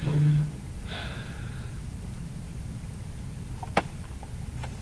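A person's short low hum followed by a breath, over a steady low background hum, with a single sharp click about four seconds in.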